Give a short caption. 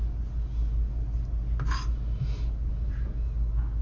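Kitchen knife chopping cucumber on a wooden cutting board.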